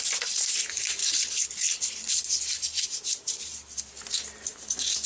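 Thin die-cut paper flower layers being crumpled and scrunched by hand to distress them: a dense run of irregular paper crackles and crinkles.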